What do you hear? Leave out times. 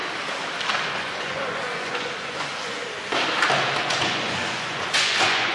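Ice hockey play: skates scraping the ice, and sticks and puck clacking, with repeated sharp knocks and thuds scattered throughout. Spectators' voices talk and call out over it.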